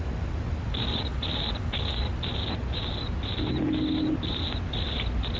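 Short high chirps repeating about twice a second over a steady low hum in the narrow-band crew capsule audio, with a brief low steady tone near the middle.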